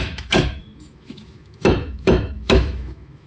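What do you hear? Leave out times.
Sharp metal-on-metal hammer taps, about fifteen in short runs of two to six, driving the pad retaining pin into a six-piston Brembo brake caliper against the pressure of the pad spring clip.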